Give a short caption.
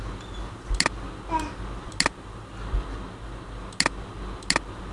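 Computer mouse clicking: about six sharp single clicks, spaced irregularly.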